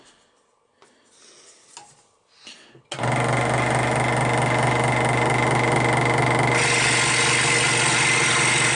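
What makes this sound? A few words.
scroll saw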